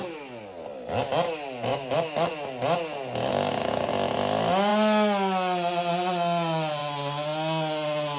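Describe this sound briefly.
Large two-stroke gas chainsaw at full throttle cutting through a firewood log. There are two long cuts, and in each the engine pitch sags and recovers under the load.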